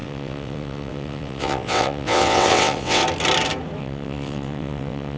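Tractor engine running steadily. About one and a half seconds in, a loud burst of hissing, rushing noise lasts about one and a half seconds in several pulses.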